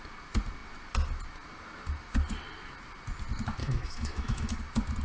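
Typing on a computer keyboard: irregular keystroke clicks, sparser in the middle.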